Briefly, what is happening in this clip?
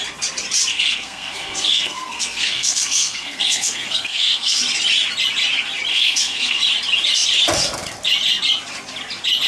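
Caged domestic canaries chirping and singing in quick, high-pitched trills without a break.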